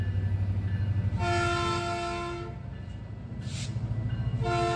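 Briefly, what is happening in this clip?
Metrolink diesel locomotive sounding its multi-note horn as it passes close by.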